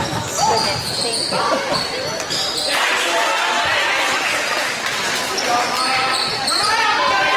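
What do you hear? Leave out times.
A basketball being dribbled and bounced on a hardwood gym floor during a game, with indistinct shouts and chatter from players and spectators echoing in a large gym.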